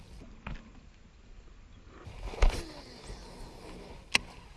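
Handling knocks on a bass boat while a fish is landed: one heavy thump about two seconds in, then a single sharp click near the end.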